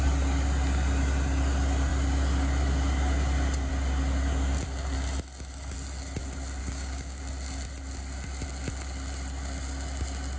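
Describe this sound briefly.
Shielded metal arc (stick) welding with a 7018 rod: the arc crackles and hisses steadily.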